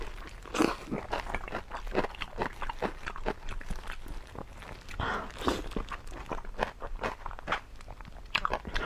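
Close-miked eating of a pork skin roll: biting and chewing with a quick run of short crunching and mouth sounds.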